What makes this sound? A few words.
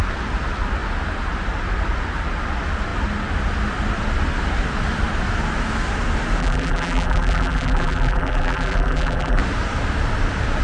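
road traffic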